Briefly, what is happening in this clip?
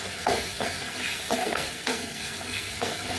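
Stirring a thick frying masala in a kadhai: a utensil scrapes and knocks against the pan in an irregular run of clicks over a low sizzle.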